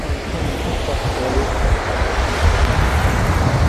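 Wind buffeting the microphone in the open: a steady rumbling hiss with gusts.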